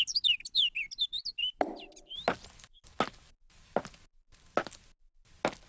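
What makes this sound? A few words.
birds and knocks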